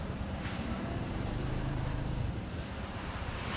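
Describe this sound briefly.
Honda ADV 150 scooter's single-cylinder engine running on the move amid road traffic, its pitch stepping up and down with the throttle.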